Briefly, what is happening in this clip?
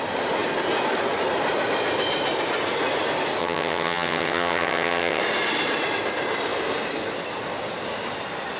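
Intermodal freight train's container and trailer cars rolling past close by, their wheels clattering over the rail joints in a steady rumble that swells and eases. Faint high squeals from the wheel flanges run through it.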